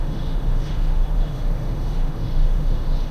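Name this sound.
finch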